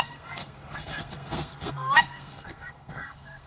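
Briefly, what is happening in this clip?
A flock of snow geese calling overhead: many overlapping high honks.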